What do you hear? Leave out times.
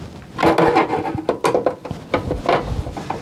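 Screwdriver driving the screws that hold a PCIe card's bracket to a PC case's expansion-slot frame: a string of irregular clicks.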